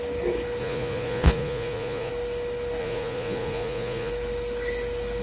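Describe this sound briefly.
A faint, steady pure tone held at one mid pitch.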